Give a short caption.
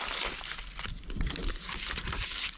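Dry leaf litter and grass rustling and crackling as gloved hands dig out and handle a mushroom on the forest floor.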